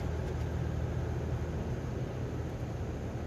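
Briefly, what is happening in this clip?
Steady road and engine noise of a vehicle cruising at highway speed, heard from inside the cabin as an even low drone.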